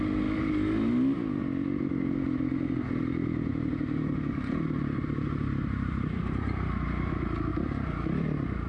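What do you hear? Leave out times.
2006 Honda CRF450R's single-cylinder four-stroke engine running under riding load. Its pitch rises and falls as the throttle is opened and closed.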